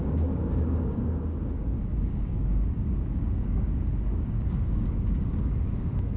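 Steady low roar of airliner cabin noise, the jet engines and airflow heard from inside the passenger cabin.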